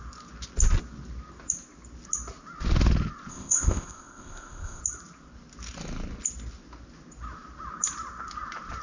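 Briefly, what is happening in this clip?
Crows cawing in several harsh bouts of repeated calls, over short high chirps of small birds and scattered sharp taps.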